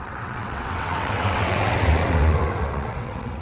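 A car driving past close by on the highway: its engine and tyre noise swells to a peak about two seconds in, then fades away.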